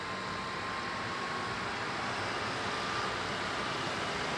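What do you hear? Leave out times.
Diesel engine of a New Holland T7.270 tractor running under heavy load as it drags a tractor-pull weight sled, a steady mechanical noise that grows gradually louder as the tractor comes closer.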